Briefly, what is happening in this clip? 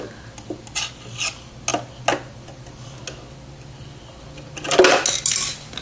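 A child's toy tool clicking and clacking as it is worked.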